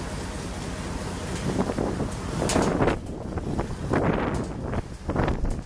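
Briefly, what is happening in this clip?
Gusty wind buffeting the microphone: a continuous low rushing that swells and eases.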